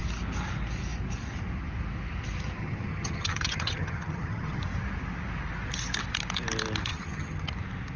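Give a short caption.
Aerosol spray paint can hissing in a series of short bursts, as stripes and blotches of paint are laid onto a rifle.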